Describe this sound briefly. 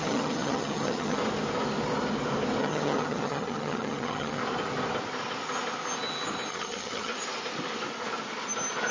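ChME3 shunting diesel locomotive, with its six-cylinder ČKD diesel running, moving slowly past at the head of a train of covered hopper wagons.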